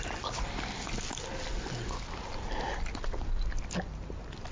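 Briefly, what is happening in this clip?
Close-miked eating sounds from spoonfuls of vanilla ice cream and root beer float: irregular wet mouth clicks and smacks as the ice cream is eaten.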